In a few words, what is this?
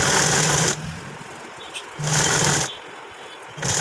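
sewing machine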